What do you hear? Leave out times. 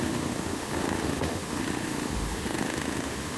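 Soft, continuous purring from a mother cat and her nursing orange tabby kittens.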